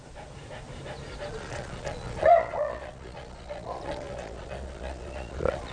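Muzzled American Bulldog panting as it lies still, its breaths coming as a run of short quick strokes. A brief louder voice-like sound comes about two and a half seconds in.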